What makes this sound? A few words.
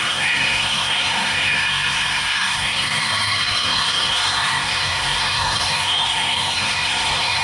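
hair clippers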